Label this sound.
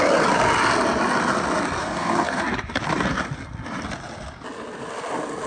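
skateboard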